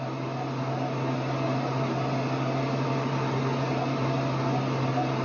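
Handheld heat tool blowing steadily, its fan motor running with a constant low hum as it dries wet paint on a small wooden craft piece.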